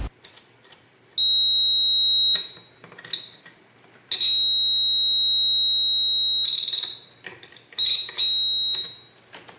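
Continuity beeper of an Agilent U1273AX multimeter sounding a steady high tone each time the probes bridge the TV power supply's AC input to the bridge rectifier: a beep of about a second, a longer one of about two seconds, then two short beeps near the end, with faint probe clicks between. The tone signals a near-zero-ohm path, showing the mains fuse is intact.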